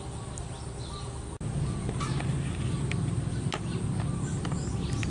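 Outdoor background: a steady low hum with faint bird chirps, which cuts out briefly about a second in and comes back louder. A single sharp click about two-thirds of the way through.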